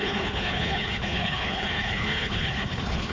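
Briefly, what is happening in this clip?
Onboard sound of a two-stroke 125cc shifter kart engine racing: its pitch climbs through each gear and drops back at each shift, several times, with other karts' engines running close by.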